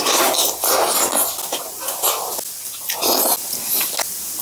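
Two people biting into and chewing hand-fed mouthfuls of makai dhido (cornmeal mush) with chicken curry, the wet eating noises coming in several loud bursts with sharp clicks.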